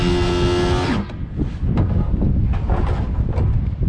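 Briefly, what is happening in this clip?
Cordless angle grinder with a cut-off wheel running at speed as it cuts through a plastic drum.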